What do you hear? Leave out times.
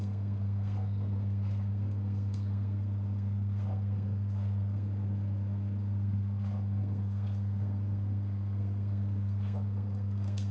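A knife cutting raw potato on a plastic chopping board: scattered irregular taps and clicks over a steady low hum.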